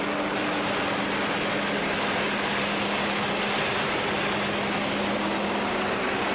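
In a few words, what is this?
engine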